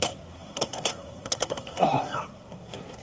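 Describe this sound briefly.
Scattered sharp metallic clicks and clinks as a stainless steel camp kettle is lifted off campfire coals by its wire handle.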